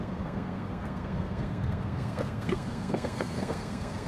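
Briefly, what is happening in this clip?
A vehicle engine idling with a steady low hum under street noise.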